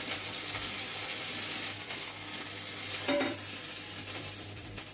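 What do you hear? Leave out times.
Steady sizzle of mince-topped tortillas frying in a hot pan.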